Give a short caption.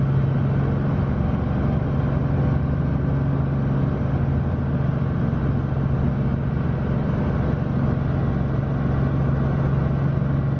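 Light helicopter's engine and rotor running steadily, heard from inside the cabin as a strong, even low hum with a stack of steady overtones.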